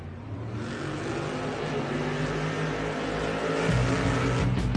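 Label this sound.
monster truck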